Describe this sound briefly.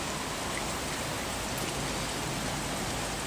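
Steady, even hiss.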